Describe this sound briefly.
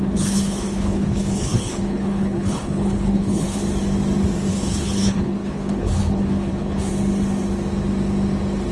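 A man breathing hard through a set of pull-ups.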